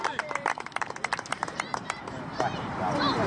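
Rapid, irregular knocks and clicks of the camera being jostled as its holder moves along the touchline, several a second, giving way to voices about two seconds in.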